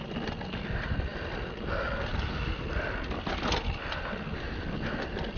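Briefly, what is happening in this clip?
Mountain bike riding a dirt trail: the tyres rolling over dirt and rocks and the bike rattling over bumps, with many short clicks.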